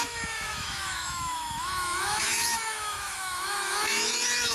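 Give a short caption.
Electric hand planer shaving the edge of a wooden casement sash, set to a light 1/32-inch cut. There are three short, loud cutting passes.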